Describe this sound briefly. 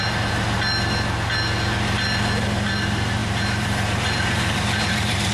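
Canadian Pacific GE diesel locomotives passing with a steady, loud engine drone as they haul a double-stack container train.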